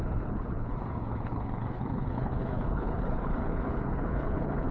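Motorcycle engine running steadily while riding, under heavy wind noise on the microphone.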